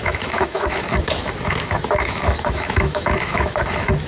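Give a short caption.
Wooden pestle pounding and grinding spices in a small wooden mortar: a fast, irregular run of dry knocks and taps.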